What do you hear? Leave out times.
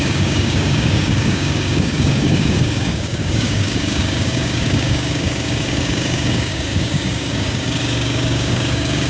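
Motorcycle engine running as the bike is ridden along a winding road.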